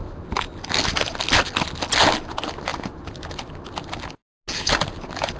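Foil trading-card pack wrapper being torn open and crinkled by hand: a dense run of sharp crackling tears, loudest about two seconds in. The sound cuts out completely twice, briefly, at the start and just before four and a half seconds in.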